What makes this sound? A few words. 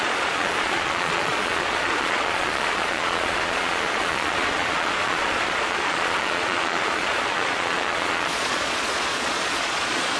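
noise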